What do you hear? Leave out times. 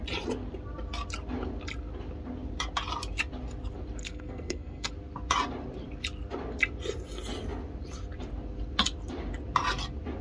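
A metal spoon clinking and scraping against a ceramic soup bowl in many short sharp clicks.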